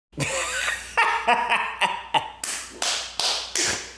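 A man laughing hard, with his hands clapping together several times; the four loudest claps come about 0.4 s apart in the second half.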